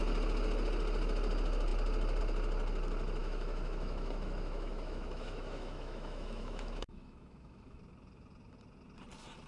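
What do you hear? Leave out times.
Mercedes-Benz Zetros 6x6 truck's diesel engine running as it drives through mud, growing louder as the truck comes close.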